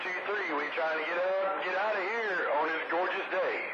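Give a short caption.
A voice coming in over a CB radio receiver on channel 28 skip, thin and band-limited through the set's speaker over a bed of static.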